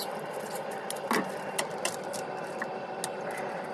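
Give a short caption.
Hands handling a plastic-wrapped part and small tools: scattered sharp clicks and knocks, about fifteen in all.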